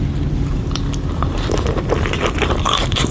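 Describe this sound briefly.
Close-miked eating: biting into and chewing pizza crust and crispy breaded pieces, a dense run of sharp crunches and wet mouth clicks.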